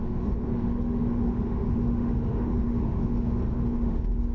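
Steady drone and rumble of a Boeing 737's engines heard inside the passenger cabin, with a steady hum running through it.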